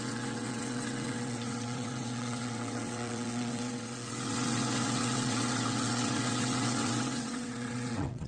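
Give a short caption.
Parkside cordless backpack sprayer's electric pump running while water from its outlet hisses into the tank.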